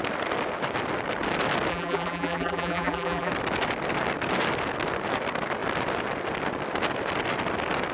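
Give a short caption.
Steady rushing wind noise on the microphone of a camera mounted on a road bicycle moving at racing speed.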